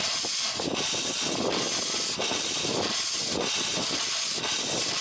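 Peerless steam traction engine running, its single cylinder's drain cocks open and blowing steam in a loud steady hiss, with repeated exhaust chuffs.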